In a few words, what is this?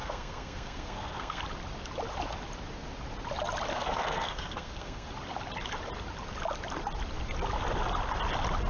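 sea waves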